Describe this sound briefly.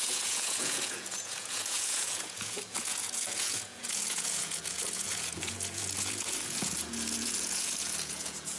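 Gift wrapping paper crinkling, rustling and tearing as a present is unwrapped by hand.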